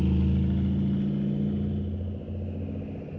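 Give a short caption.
2012 Mercedes E63 AMG's twin-turbo V8 running through a modified exhaust with downpipes and a custom X-pipe.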